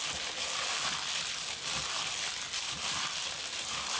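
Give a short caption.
Disposable plastic gloves crinkling as gloved hands toss and squeeze seasoned spinach in a glass bowl.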